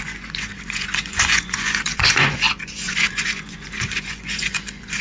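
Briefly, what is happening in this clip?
Aluminium foil crinkling and rustling in short, irregular crackles as hands handle a foil-wrapped baked potato.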